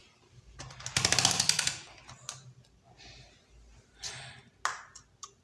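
Handling of wires and multimeter test leads at a workbench: a clatter of quick clicks lasting about a second, starting about half a second in, then a short rustle and a few single sharp clicks near the end.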